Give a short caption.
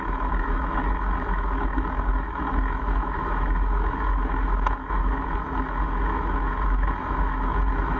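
Steady rumbling noise of a Mongoose Argus fat bike rolling along a dirt and gravel forest track, picked up by a camera mounted on the bike.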